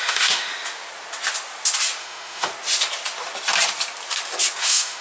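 Paper and cardstock being handled on a craft table: a scatter of short, light rustles and taps, one every second or so.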